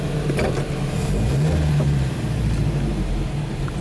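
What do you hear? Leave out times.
A 1967 Volvo Amazon 122S's four-cylinder engine running at low speed as the car is manoeuvred, heard from inside the cabin.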